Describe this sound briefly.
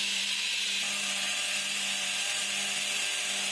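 HOLZ-HER Arcus 1334 edgebanding machine running.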